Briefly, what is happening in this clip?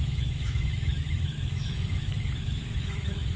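Steady outdoor ambience: a low, fluttering rumble of wind on the microphone under a faint high hiss of insects.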